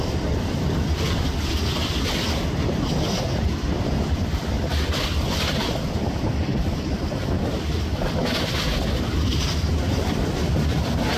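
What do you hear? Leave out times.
Minehunter ORP Kormoran passing close under way, with a steady low rumble from the ship, repeated rushing splashes of its wake and the waves, and wind buffeting the microphone.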